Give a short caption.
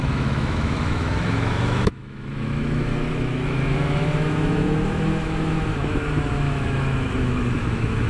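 BMW S1000RR's inline-four engine under way on a motorcycle.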